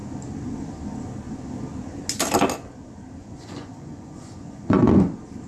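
Two brief clatters of small hard parts being handled, about two and four and a half seconds in, the second louder.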